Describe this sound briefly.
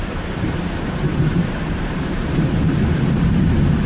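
Steady rain falling during a thunderstorm.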